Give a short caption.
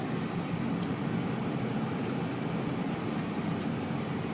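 Car driving on snow, heard from inside the cabin: a steady low engine and tyre rumble.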